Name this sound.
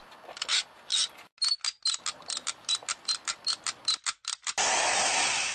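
ratchet wrench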